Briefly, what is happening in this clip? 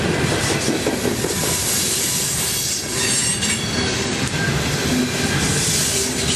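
Long string of freight coal hopper cars rolling past close by: a steady rumble of steel wheels on rail, with clacking over the rail joints and occasional wheel squeal.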